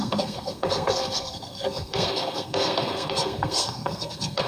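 Chalk writing on a blackboard: faint scratching strokes broken by several sharp taps of the chalk against the board.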